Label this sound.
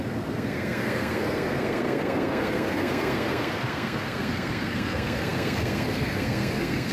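ocean waves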